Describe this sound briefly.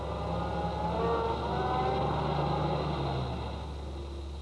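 Car engine running as the car drives slowly through a slalom course.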